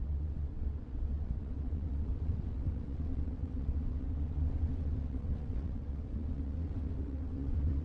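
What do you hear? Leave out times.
Snowstorm wind ambience: a steady, deep rush of wind, heaviest in the low end, with a faint hum under it.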